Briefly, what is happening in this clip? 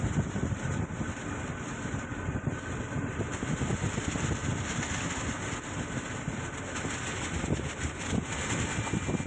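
Steady, loud rumble of a fishing trawler's engine under way, mixed with wind and the wash of a rough sea.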